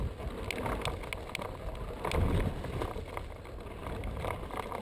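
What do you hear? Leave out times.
Wind buffeting a helmet-mounted camera microphone in uneven gusts.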